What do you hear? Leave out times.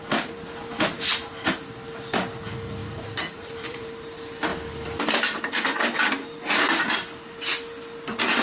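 Steel parts clinking and clacking as an unpowered angle grinder and pieces of angle iron are handled, bolted and fitted together, in irregular knocks that bunch up in a few short clusters. A faint steady hum runs underneath.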